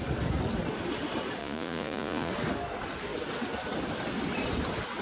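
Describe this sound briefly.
Steady, rushing background noise of a busy covered pedestrian concourse, with no clear voices or distinct events.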